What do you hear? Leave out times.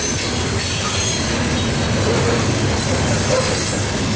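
Loaded coal hopper cars of a freight train rolling steadily past: a continuous rumble of steel wheels on rail, with high-pitched wheel squeals coming and going.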